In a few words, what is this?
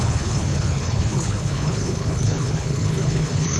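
engine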